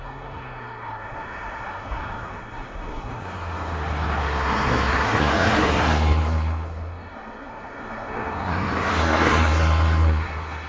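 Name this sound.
car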